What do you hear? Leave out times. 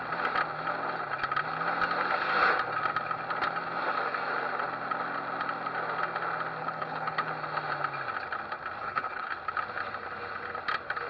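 On-board race car engine running at speed, its note rising and falling repeatedly as the throttle comes off and back on, under a steady noisy rush, with a few sharp knocks and rattles.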